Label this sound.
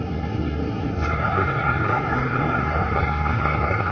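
diesel heater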